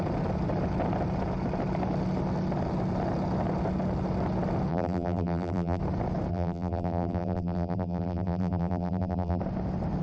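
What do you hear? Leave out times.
Propeller aircraft engine, the SNJ-2's nine-cylinder radial, droning steadily in level flight with wind rush.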